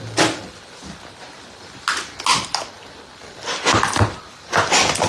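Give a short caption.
Small sharp clicks and knocks of makeup being handled: a plastic powder compact and a makeup brush tapped, clicked and set down on a table. A few isolated clicks come first.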